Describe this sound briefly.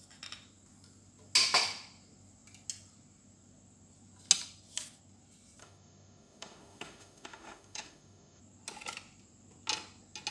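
Scattered clicks and knocks of a two-piece fishing rod being handled and laid across a stainless steel kitchen scale to be weighed.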